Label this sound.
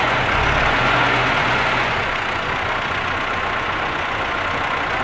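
backhoe loader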